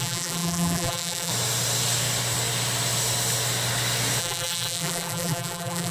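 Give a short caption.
Desoldering tool running with a steady hum and hiss while it lifts the injector driver IC off an engine control unit's circuit board.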